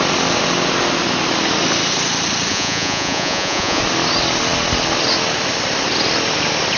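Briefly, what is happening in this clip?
An engine droning steadily at an even level.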